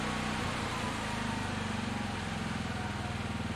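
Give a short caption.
Honda EB6500X generator engine running steadily.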